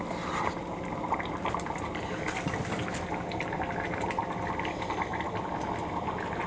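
Thick red kidney bean (rajma) curry bubbling in a pot, with many small pops and spatters. It is frying down in the oil just stirred into it.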